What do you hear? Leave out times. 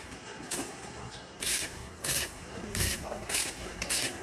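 Stick (arc) welding on thin square steel tubing.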